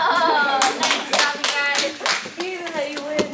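A short run of hand claps lasting about two and a half seconds, mixed with children's voices.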